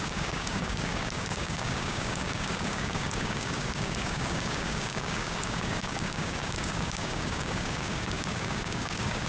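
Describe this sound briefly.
Steady rain ambience mixed with a fireplace: an even hiss of rain over a low rumble, with scattered sharp pops and crackles throughout.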